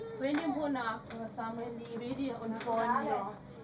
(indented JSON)
{
  "title": "Via Felice Cavallotti, Massa MS, Italia - La bottega",
  "date": "2017-08-10 11:52:00",
  "description": "Una bambina ha bisogno di qualcosa per le punture delle zanzare.",
  "latitude": "44.04",
  "longitude": "10.14",
  "altitude": "64",
  "timezone": "Europe/Rome"
}